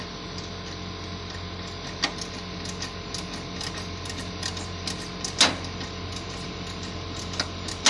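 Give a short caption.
Mr. Cool 36,000 BTU three-zone mini-split outdoor unit running steadily, its compressor pumping the system down with the liquid valve shut, drawing the refrigerant back into the condenser as the suction pressure falls toward zero. A few sharp clicks stand out over the hum.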